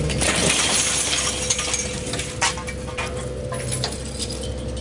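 Heavy machinery running with a steady hum and a low rumble, with scattered short clinks and clatter of debris through it.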